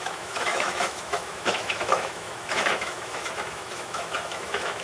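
Irregular clicks, taps and rustles of hard plastic and paper being handled while a GoPro Hero 4 Black's plastic housing and packaging inserts are unpacked.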